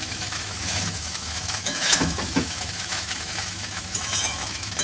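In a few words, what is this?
stirring pan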